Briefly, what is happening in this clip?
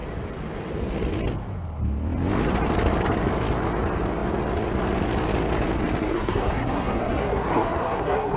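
Audi RS6 Avant's twin-turbo V8 revving hard as the car drifts on loose dirt, with spinning tyres and spraying gravel making a dense hiss.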